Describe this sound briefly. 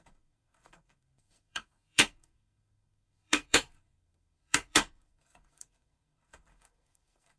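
Wood chisel struck hard into a spruce block.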